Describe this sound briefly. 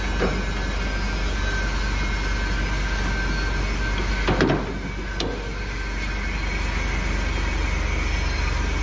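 A Hino 300 truck's diesel engine runs steadily behind a few short metal knocks from the steel folding ramp plates at the tail of a Kyokuto self-loader bed as they are handled by hand.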